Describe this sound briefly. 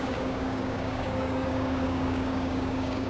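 A car engine running with street traffic noise, a steady low hum held throughout.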